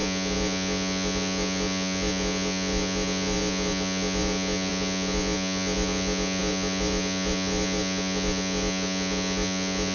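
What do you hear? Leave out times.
Steady electrical mains hum with a buzzy stack of overtones and a light hiss, unchanging throughout. No room sound comes through.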